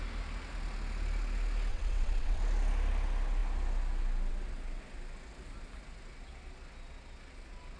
Sete, Rue Pons de lHerault
Sète, Rue Pons de lHérault
on the balcony, seagulls in the background.
Sète, France, July 2011